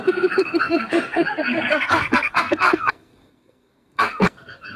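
A person laughing in quick, evenly repeated bursts for about three seconds, stopping abruptly, followed by a short burst of voice about a second before the end.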